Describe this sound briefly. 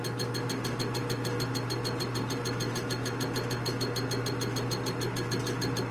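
Metalworking machine tool running steadily while machining an aluminum brake caliper bracket.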